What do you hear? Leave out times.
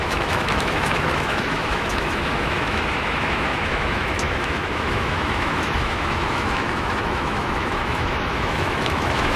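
Steady rain falling, an even hiss of rainfall with scattered sharp ticks of individual drops striking surfaces.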